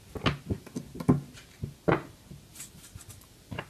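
Irregular light clicks and knocks from small tools and the circuit board being handled, with a few sharper clicks. The sharp ones are the metal alligator clips of a helping-hands stand letting go of the board.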